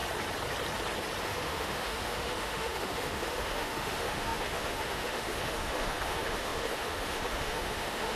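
Running water rushing steadily, a stream-like ambience with no breaks.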